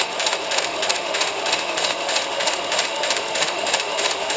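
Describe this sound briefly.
Singer Patchwork sewing machine with a walking foot fitted, stitching steadily through a layered quilt sample. The needle and the walking foot go up and down in a fast, even rhythm over a steady motor hum.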